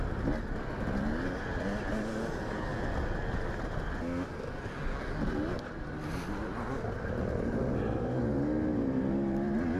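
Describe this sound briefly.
Dirt bike engine heard from on board, revving up and dropping back again and again as the rider accelerates and eases off along the track, over steady wind and rolling noise.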